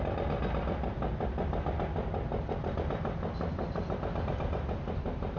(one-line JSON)
{"title": "Cnr Lorne St & Wellesley St", "date": "2010-09-28 14:00:00", "description": "Atmospheric sounds emitted during construction of Auckland Art Gallery", "latitude": "-36.85", "longitude": "174.77", "altitude": "1", "timezone": "Pacific/Auckland"}